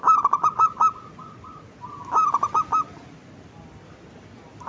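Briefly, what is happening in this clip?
Zebra dove (perkutut) calling.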